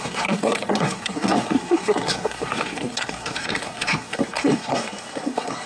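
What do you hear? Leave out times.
Airedale terrier puppies and their mother playing on a wooden deck: quick pattering and scrabbling of paws and claws on the boards, many light ticks.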